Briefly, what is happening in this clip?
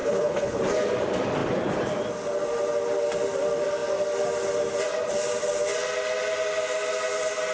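Steam locomotive's chime whistle sounding a chord in one long held blast.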